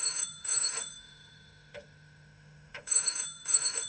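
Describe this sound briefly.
Black rotary-dial telephone ringing in the British double-ring pattern.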